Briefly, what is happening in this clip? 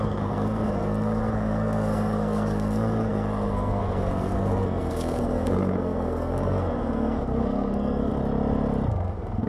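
Honda CRF450R single-cylinder four-stroke engine driving a Timbersled snowbike through deep snow, its pitch rising and falling as the throttle is worked.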